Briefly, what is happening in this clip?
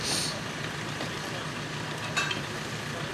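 An engine idles steadily.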